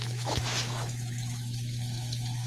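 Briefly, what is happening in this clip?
Frigidaire 1-18 washer running with the lint filter out, its recirculation pump jetting water back into the tub: steady splashing and pouring water over a steady low hum.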